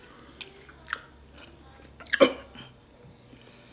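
People chewing flavoured pickle slices, with scattered short mouth clicks and smacks and one louder burst about two and a half seconds in.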